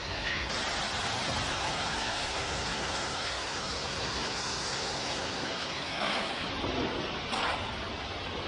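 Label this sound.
concrete pour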